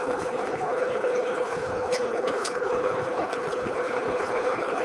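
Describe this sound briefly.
A G-scale garden railway train running along its track, heard from on board: a steady buzzing whine from the locomotive's electric motor and gears, over the rolling noise of wheels on the rails, with a few faint clicks.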